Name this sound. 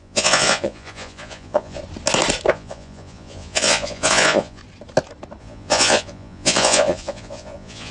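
hammer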